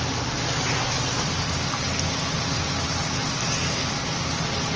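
Marinated chicken jumulleok sizzling steadily in a foil-lined pan on a tabletop burner.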